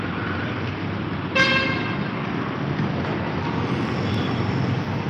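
KTM Duke motorcycle ride: steady engine and road noise, with one short horn toot about one and a half seconds in.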